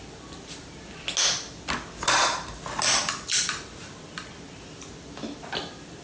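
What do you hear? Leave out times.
Clear plastic eyeshadow palette case and makeup brushes handled on a hard countertop: about ten sharp plastic clicks and taps at irregular intervals.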